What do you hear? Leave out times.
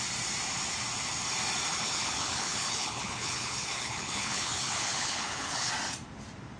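Oxy-fuel gas torch flame hissing steadily while heating a cast iron flange.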